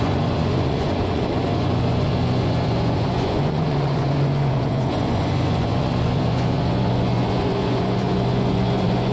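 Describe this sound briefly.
Vehicle engine running at road speed under a steady rush of wind and road noise. Its pitch holds steady with a few small steps.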